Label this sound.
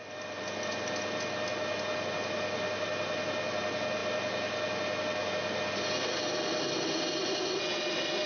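metal lathe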